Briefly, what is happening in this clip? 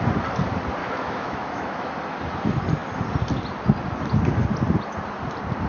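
Diesel locomotive hauling a short train through a station.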